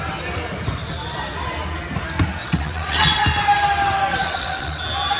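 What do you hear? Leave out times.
Echoing sports-hall ambience of indoor volleyball on hardwood courts: many voices and shouts, volleyballs being struck and bouncing on the floor as sharp knocks, and short high-pitched squeaks scattered throughout.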